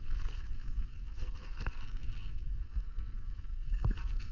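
Choppy sea water sloshing and slapping against a waterproof action-camera housing held at the waterline, with many small irregular splashes over a constant low rumble.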